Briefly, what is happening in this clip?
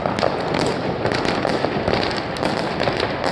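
Fireworks going off in a dense, continuous barrage.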